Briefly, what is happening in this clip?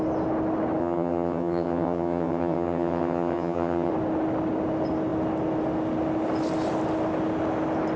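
Battery-powered electric motor and propeller of a homemade radio-controlled airplane running at steady throttle in flight: a constant whine that holds one pitch over a steady rush of air noise.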